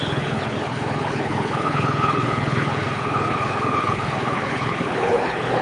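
EMD WDG-4 diesel locomotive approaching, its two-stroke V16 engine running as a steady low drone with a fast even pulse.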